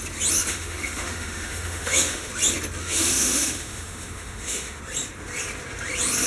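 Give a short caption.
Electric motor of a radio-controlled truck whining in several bursts as it speeds up and slows down across the grass, its pitch rising and falling with each run.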